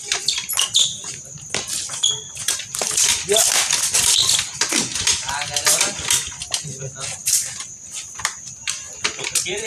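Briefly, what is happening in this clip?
Badminton doubles rally: sharp racket strikes on the shuttlecock and quick footsteps on the court, heard as a string of separate clicks.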